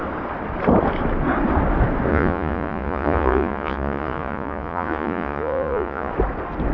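Rushing whitewater of a flooded river splashing against an inflatable raft, heard from a camera on the raft, with wind buffeting the microphone and a louder burst of water about half a second in. Brief faint voices from the rafters come through now and then.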